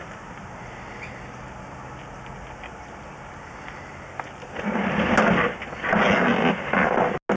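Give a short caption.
Drain-inspection camera and its push rod being pulled back through a sewer pipe.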